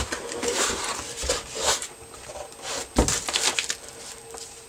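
A cardboard mailer box being opened by hand, with irregular rustling of cardboard and paper packaging and one sharp knock a little over three seconds in.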